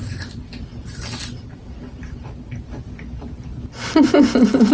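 A child chewing broccoli: faint crunching and small mouth clicks. A person's voice speaks briefly about four seconds in.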